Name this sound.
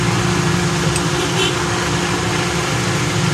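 mechanical hum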